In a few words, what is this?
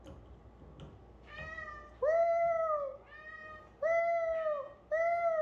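cat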